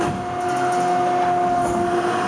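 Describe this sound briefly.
Hydraulic power unit of a Horn Metric 100TSR CNC tube bender running, a steady whine of several constant tones over a hum.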